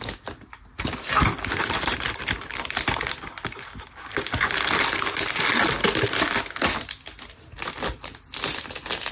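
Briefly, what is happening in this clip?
Shiny Topps Chrome card-pack wrappers crinkling in irregular bursts with short pauses as packs are handled, and a pack being torn open by hand.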